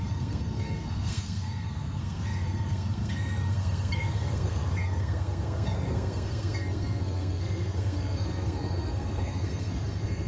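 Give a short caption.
A train passing with a loud, steady low rumble.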